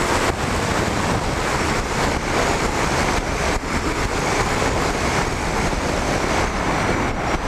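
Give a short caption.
Wind rushing over the microphone of the camera on a flying RC wing in gusty air, a steady dense rush.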